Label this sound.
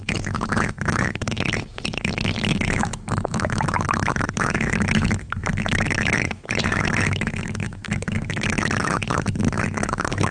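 plastic spoon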